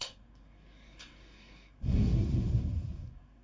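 A man's breath blown out into a close microphone, lasting just over a second and heaviest in the lows, after a sharp mouth or mic click near the start.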